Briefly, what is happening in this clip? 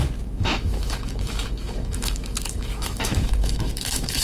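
Topps Chrome baseball card packs being handled and torn open: scattered light taps and rustles.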